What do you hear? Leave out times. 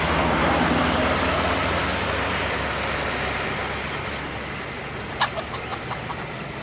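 Road traffic passing.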